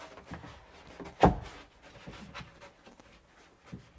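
Hands working glued foam blocks down into a plastic kayak hull against a carbon plate: soft rustling and light taps, with one sharp knock about one and a half seconds in.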